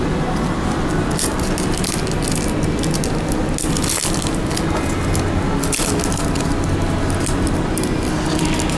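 Foil wrapper of a basketball trading-card hobby pack being torn open and crinkled by hand, in irregular sharp crackles, the loudest a little over three and a half seconds in.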